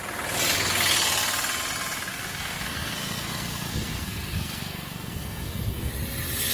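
Wind buffeting a phone microphone, an uneven low rumble, with two louder rushing gusts, about half a second in and again near the end.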